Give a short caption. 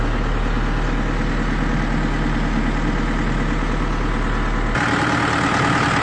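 Volvo BL71 backhoe loader's diesel engine idling steadily.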